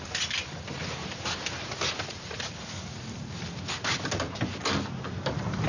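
Scattered soft rustles and light knocks of movement over a low steady room background.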